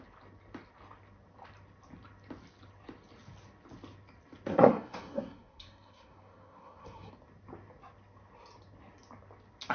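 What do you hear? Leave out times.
A person eating rice and soupy sinigang with their hands: wet chewing and small mouth clicks.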